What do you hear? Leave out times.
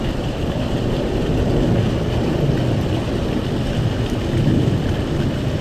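Steady outdoor noise of wind buffeting the microphone, with irregular low rumbling swells and a faint steady hiss above it.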